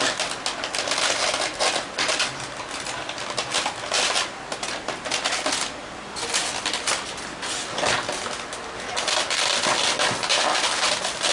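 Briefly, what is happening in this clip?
Styrofoam packing tray squeaking and creaking, with irregular plastic clicks and rustling, as a toy RC helicopter is worked loose from it by hand. The handling comes in uneven bursts.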